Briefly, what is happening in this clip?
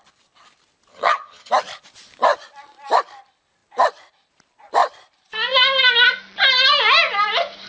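Dogs barking, one after another.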